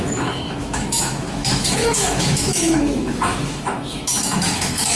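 Small rings clicking and clinking irregularly as they are hung one after another onto pegs.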